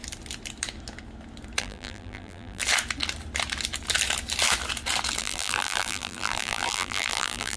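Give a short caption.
Foil wrapper of a Pokémon card booster pack crinkling and tearing as it is worked open by hand.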